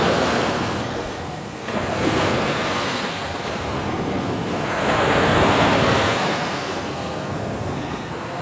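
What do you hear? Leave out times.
Ocean waves.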